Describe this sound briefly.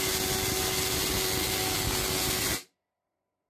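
Spark-gap Tesla coil powered by two microwave-oven transformers, with a rotary spark gap and a single 220 nF capacitor, firing long arcs: a loud, steady buzzing crackle.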